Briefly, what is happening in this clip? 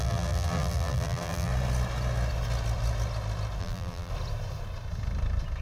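Mahindra 575 DI tractor's four-cylinder diesel engine running steadily under load as it pulls a seed drill.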